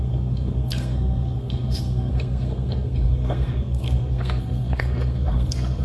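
Close-miked chewing of a mouthful of creamy penne pasta, with small wet mouth clicks scattered throughout, over a faint steady low hum.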